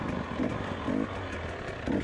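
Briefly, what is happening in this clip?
Dirt bike engine running steadily as the bike is ridden along the trail.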